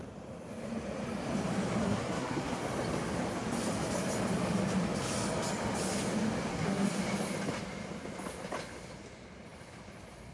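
SEPTA Silverliner IV electric commuter train passing through the station without stopping: a rail rumble and wheel noise that builds about half a second in, stays loud for several seconds with sharp wheel clicks, then fades as the train moves away.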